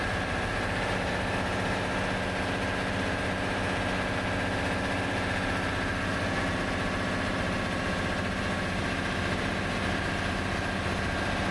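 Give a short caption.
Škoda RTO fire truck's six-cylinder diesel engine running while the truck drives, heard from inside the cab.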